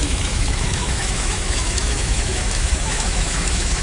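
Steady rushing noise with a heavy low rumble, level throughout, with no distinct calls or knocks standing out.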